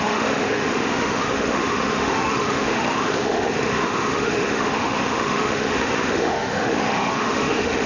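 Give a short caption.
A boat's engine running at a steady pitch, with the rush of churning water from the boat's wake over it.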